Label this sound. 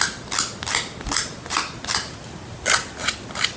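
nail file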